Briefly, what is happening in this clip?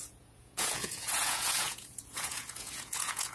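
Tissue paper and packaging crinkling and rustling as paper craft pieces are picked up and moved.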